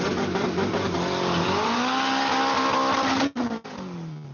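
Drag car doing a burnout: the engine is revved hard with its rear tyres spinning and smoking, the engine note climbing steadily, then cut off suddenly about three seconds in, with the revs falling away after.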